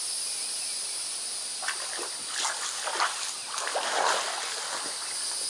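Shallow river water splashing and sloshing in a few short bursts over about three seconds, loudest near the middle, as a large turtle at the edge of a boat ramp goes back into the water. A steady high insect buzz runs underneath.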